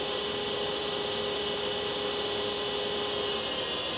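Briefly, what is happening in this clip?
Electric locomotive standing with its pantograph raised, giving off a steady electrical hum of several held tones over a noise of fans.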